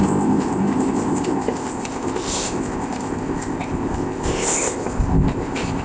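Fingers squishing and mixing rice with raita on a steel plate: soft, wet sounds, with a louder, sharper sound about four and a half seconds in.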